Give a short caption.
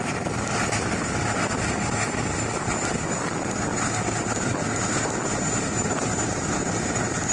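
Caterpillar Challenger rubber-tracked tractor's diesel engine running steadily under load while pulling a Cat 611T pull scraper that is filling with dirt, with a steady high whine over the engine noise.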